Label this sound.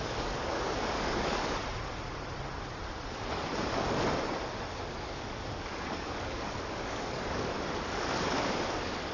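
ocean waves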